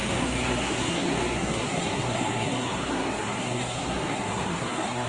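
A steady engine hum with a low drone, strongest at first and weakening about a second in, over a wash of outdoor background noise.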